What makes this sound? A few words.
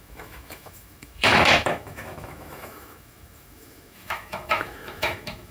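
dryer bearing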